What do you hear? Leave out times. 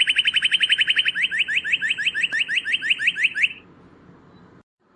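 Northern cardinal singing: two down-slurred whistles.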